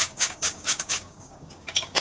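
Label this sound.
food preparation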